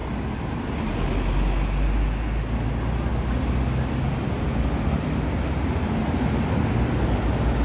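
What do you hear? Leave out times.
Steady low rumble of vehicle traffic.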